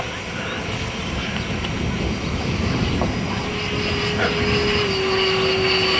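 Electric ducted fan of a HobbyKing BAE Hawk RC jet whining in flight overhead. A steady whine comes in about halfway through, drops slightly in pitch and grows louder toward the end.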